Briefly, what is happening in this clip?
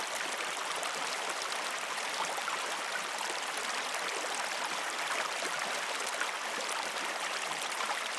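Steady flowing water, like a gentle stream, with no change over the whole stretch.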